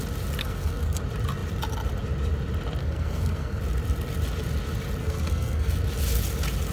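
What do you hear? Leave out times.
Thin plastic food gloves crinkling and fried chicken crunching as it is eaten, in short irregular bursts. Under it runs a steady low hum inside the car.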